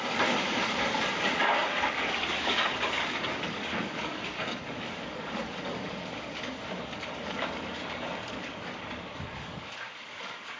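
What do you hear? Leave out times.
Brick and concrete debris crashing and rattling down from a building being demolished by a wrecking ball.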